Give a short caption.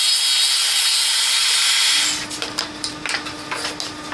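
Table saw running as it cuts along a wooden board: a steady high whine and hiss.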